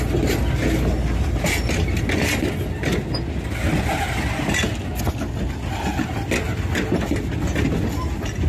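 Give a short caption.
Canadian National 7470 steam locomotive and its passenger coaches rolling past close by. Rumbling throughout, with the wheels clicking and clanking over the rail joints.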